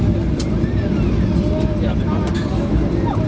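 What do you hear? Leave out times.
Inside the cabin of a Boeing 737-800 rolling along the runway after landing: a steady low rumble from the engines and the wheels, with passengers talking under it.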